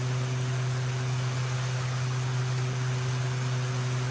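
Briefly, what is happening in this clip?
Beechcraft King Air C90's twin PT6A turboprop engines and propellers running steadily in flight, a constant low hum with a few higher steady tones, under a haze of airflow rushing past the nose.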